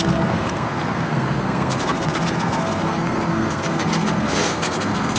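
Small puppies' claws clicking and scratching on brick paving: a scatter of light clicks that thickens near the end, over a steady hiss.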